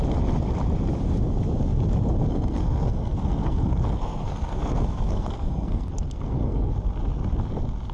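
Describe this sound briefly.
Steady, loud wind rumble buffeting the microphone of a camera riding on a moving bicycle, with the tyres rolling over a gravel dirt road underneath.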